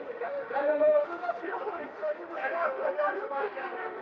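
Several voices talking over one another: photographers calling out and chattering at a red-carpet photo line.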